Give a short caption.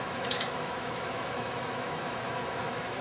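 Steady background hum and hiss with a few sharp plastic-and-metal clicks as a stock CPU heatsink and fan is set onto the processor and clipped to the socket's retention bracket.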